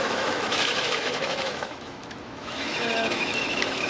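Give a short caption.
Electric drive of a remote-controlled Speed Racer Mach 5 ride-on toy car whirring steadily as it drives over asphalt, its hard plastic wheels rolling on the surface.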